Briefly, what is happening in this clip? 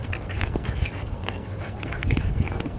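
Yellow Labrador puppy tussling with a ring toy in the grass: scuffling and rustling with small puppy noises throughout.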